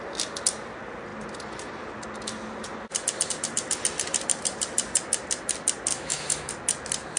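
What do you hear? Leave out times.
Bicycle freewheel ratcheting as the rear wheel and chain are turned on a workstand.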